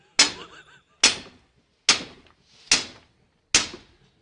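Hand sledgehammer striking hard ground in a steady run of six heavy blows, about one every 0.85 s, each a sharp crack that dies away quickly.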